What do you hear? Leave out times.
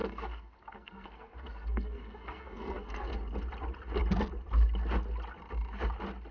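Wind buffeting the microphone and water splashing and lapping against the hull of an Optimist dinghy under sail.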